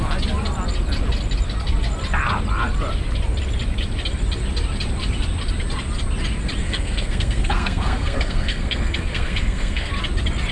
羅東林業文化園區, Luodong Township - birdsong
in the Park, Tourist, The sound of birdsong, Trains traveling through
28 July 2014, ~11:00